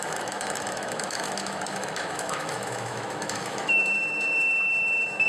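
Automatic stir-fry cooking machine running with a steady mechanical noise and light ticking; about three and a half seconds in its buzzer starts a steady high beep, which breaks into short repeated beeps near the end. This is the machine's alert that the oil is heated and it is time to add the vegetables.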